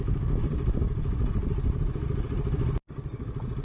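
Motorcycle engine running as the bike rides along a rough dirt track. The sound drops out for a split second about three seconds in, then the engine carries on.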